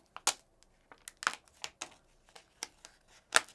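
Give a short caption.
Protective plastic film being peeled off a new phone, quiet crinkling with irregular sharp crackles and clicks.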